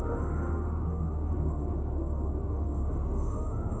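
Mercedes-Benz O405 city bus under way, heard from inside the passenger cabin: a steady low engine drone with road rumble.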